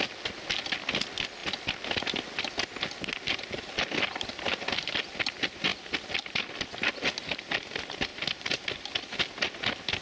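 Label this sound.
footsteps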